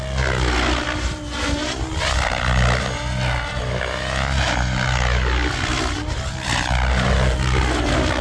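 Specter V2 NME electric RC helicopter in flight, its rotor and motor sound swelling and fading as it makes repeated passes and manoeuvres.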